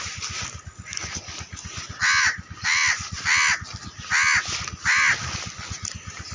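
A crow cawing five times in a row, evenly spaced, each caw short and harsh, starting about two seconds in.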